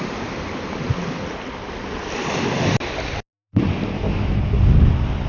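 Small sea waves washing on a pebble shore, with wind buffeting the microphone. The sound drops out for a moment about three and a half seconds in, comes back with more low wind rumble, and a sharp click sounds near the end.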